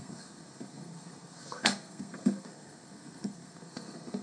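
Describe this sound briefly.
Fingers and palms tapping and pressing the edges of a flat disc of play dough on a ceramic tile tabletop, rounding it into a circle: faint, scattered soft taps.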